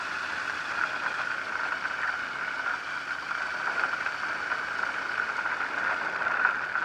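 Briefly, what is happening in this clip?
Zenair 701 light aircraft's engine and propeller running at low power while taxiing on a rough dirt strip.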